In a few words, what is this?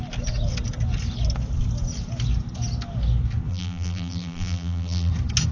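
headlight assembly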